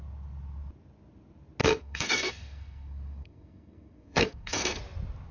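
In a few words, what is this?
air rifle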